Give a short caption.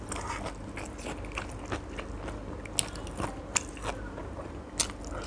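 A person eating fried fish and rice by hand: chewing, and fingers picking bones out of the fish, in scattered sharp clicks.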